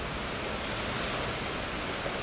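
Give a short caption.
Steady hiss of street ambience in wet snowfall, with tyres on a slushy, wet road.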